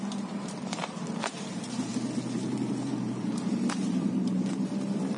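Black plastic parcel wrapping crinkling and snapping as a utility knife cuts through the packing tape, with sharp clicks scattered through. A steady low hum runs underneath.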